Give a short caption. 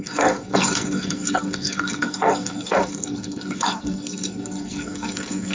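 Sliced garlic sizzling and crackling in hot oil in a stainless steel saucepan while a silicone spatula stirs it.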